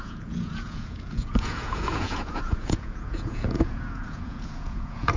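Camera handling noise: several sharp knocks and a rustle as the camera is moved, over a low wind rumble on the microphone, with two short high chirps, one early and one near the end.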